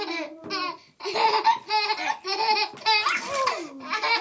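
Baby laughing in a string of short bursts, one after another.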